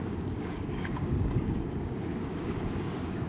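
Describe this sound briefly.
Steady low rumbling roar of the Niagara River's fast water at the whirlpool.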